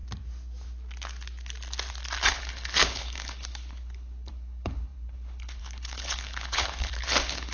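Cellophane wrappers of Panini Prizm basketball cello packs crinkling and tearing as the packs are ripped open and the cards handled, with scattered sharp crackles, the loudest about two and a half seconds in.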